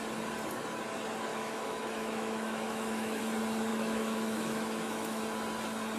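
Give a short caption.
Steady machine hum: a constant low tone over an even hiss, unchanging throughout.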